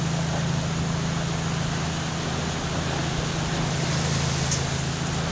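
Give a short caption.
A boat's motor running steadily, a constant low hum under a wash of water and air noise.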